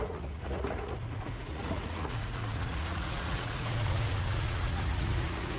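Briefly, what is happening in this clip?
A Land Rover Freelander's engine labouring and revving as it drives through deep muddy ruts, with the wheels churning mud and water.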